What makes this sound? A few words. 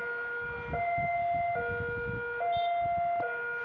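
level crossing alarm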